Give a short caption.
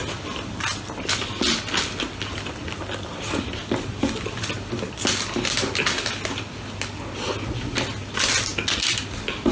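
Eating by hand: chewing and crunching, with mouth smacks and fingers picking food off the paper-lined table, heard as an irregular run of short, sharp clicks and crunches.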